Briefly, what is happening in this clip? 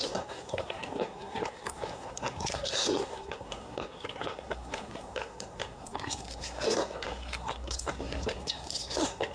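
A person chewing and biting raw seafood into a close clip-on microphone: a dense run of sharp mouth clicks.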